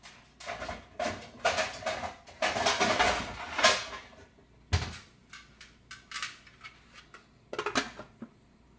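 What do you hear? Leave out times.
Metal pot lid clattering as it is handled and set onto a large old metal cooking pot.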